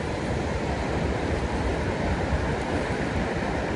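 Steady rush of a flowing creek's current.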